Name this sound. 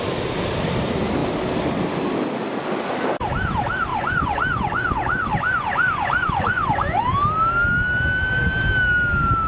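siren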